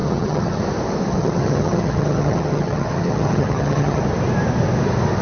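Steady rush of whitewater rapids around a raft, with wind noise on the microphone.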